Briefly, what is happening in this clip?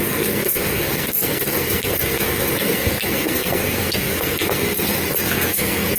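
Close-up eating sounds of rice and curry eaten by hand.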